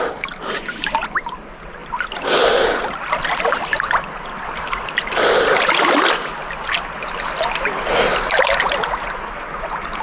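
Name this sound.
water splash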